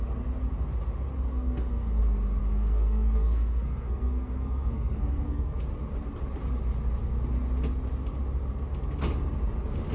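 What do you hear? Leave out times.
Cabin noise aboard a moving public-transport vehicle.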